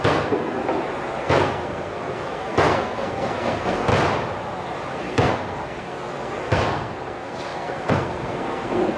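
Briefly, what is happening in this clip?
Wet bread dough slapped down hard on a work table and folded by hand.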